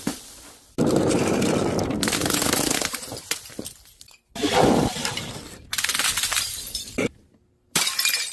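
Objects dropped from a height smashing and bursting on paving tiles, in several short clips cut together: a loud crash about half a second in, another near the middle, and shorter ones later, each cut off abruptly.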